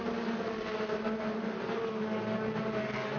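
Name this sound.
race car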